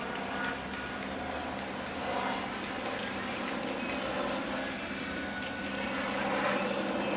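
Helicopter flying overhead: a steady, even drone that grows a little louder near the end.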